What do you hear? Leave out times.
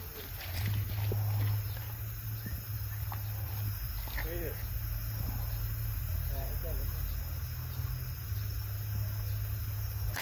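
Steady high hiss of night insects over a low rumble on the microphone, with scattered small clicks.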